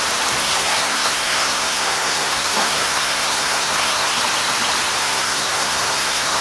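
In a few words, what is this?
rain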